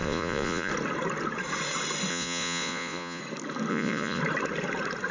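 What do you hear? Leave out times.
Scuba regulator breathing heard underwater.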